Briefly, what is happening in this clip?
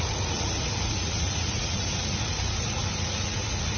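Steady machine noise: a low hum under a constant high hiss, with no breaks or separate knocks.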